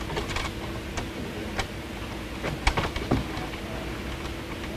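Scattered small clicks and taps of electrical wires and connectors being handled and fitted at a hot tub's control box. The clicks come at irregular times, the sharpest a cluster about three seconds in, over a faint steady hum.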